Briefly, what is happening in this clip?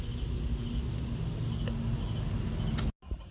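Meat sizzling and broth simmering on an electric hotpot grill, over a steady pulsing chirp of insects.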